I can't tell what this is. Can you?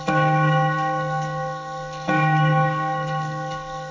Church style bell, recorded from an antique grandfather clock
chime, clock, bell